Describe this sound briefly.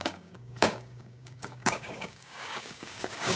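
A tape-wrapped parcel being cut with scissors and torn open: several sharp snips and clicks.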